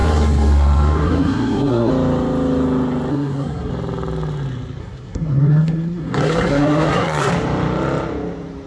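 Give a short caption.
A run of short clips of sports cars accelerating hard past on a city street. Each engine revs up through a gear or two and fades as the car drives off, several times over, with street traffic noise between.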